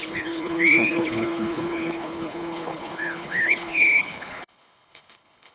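A flying insect buzzing steadily for about three seconds, with a few short bird chirps over it. All sound cuts off abruptly near the end.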